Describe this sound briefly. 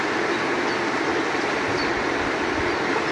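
River water rushing steadily, an even unbroken rush.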